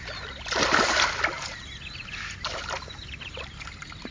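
A large snakehead fish hooked on a set line thrashing at the water's surface, with a loud splash about a second in and lighter sloshing after.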